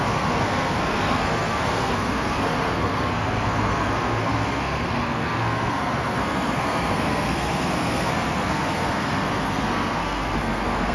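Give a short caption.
City street traffic: cars and other motor vehicles running by in a steady wash of road noise.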